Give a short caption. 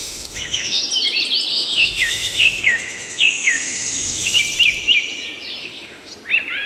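Birds chirping and singing. A fast run of clicking, whistled notes comes first.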